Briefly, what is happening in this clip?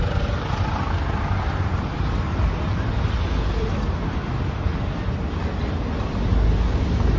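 Street traffic heard from an open horse-drawn carriage: steady road noise over a low rumble.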